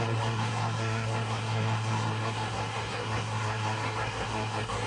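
Chevrolet Trailblazer engine being cranked over by the starter, cranking pretty well with a steady, even rhythm but not firing, since there is no gas in the fuel rail yet.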